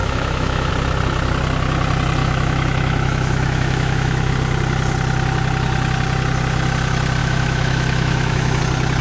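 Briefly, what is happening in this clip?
Tractor's diesel engine running steadily, with a deep, even hum.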